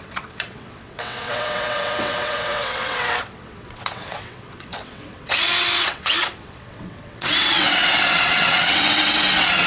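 Second-hand cordless drill being test-run. After a few clicks it runs for about two seconds, gives two quick trigger blips, then runs steadily for the last few seconds with its motor whine wavering as the speed changes. It runs very smoothly.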